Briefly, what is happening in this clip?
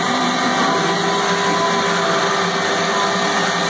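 Kiwa KH-45G horizontal machining center running, its 15,000 rpm spindle whining in several steady tones over a hiss of coolant.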